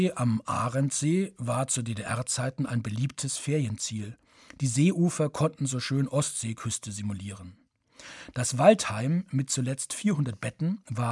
arendsee - ex-fdgb-heim
Produktion: Deutschlandradio Kultur/Norddeutscher Rundfunk 2009